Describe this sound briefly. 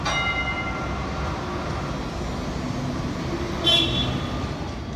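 Z3-class Melbourne tram moving off through an intersection, its motors and wheels rumbling steadily on the rails amid street traffic.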